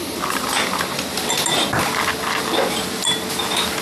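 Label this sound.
tableware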